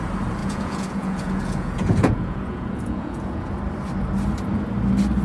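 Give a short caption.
City bus heard from inside while driving.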